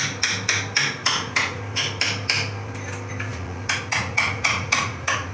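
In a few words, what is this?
hammer and chisel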